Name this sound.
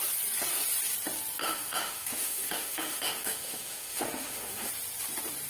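stirring pot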